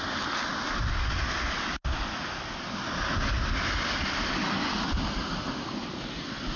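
Surf breaking and washing up a sand beach, with strong wind gusting across the microphone. The sound briefly cuts out about one and a half seconds in.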